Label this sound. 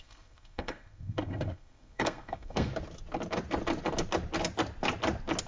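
screwdriver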